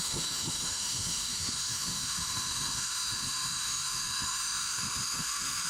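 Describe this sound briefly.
Automatic wood-turning lathe cutting a spinning wooden blank into a pestle, with a rough cutting noise.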